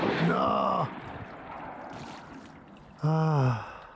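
Duck call blown by a hunter to birds overhead: two loud quacks, each about half a second long and some two and a half seconds apart, the second falling in pitch.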